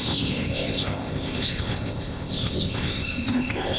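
Small birds chirping and twittering: a busy run of short, high calls over steady background noise.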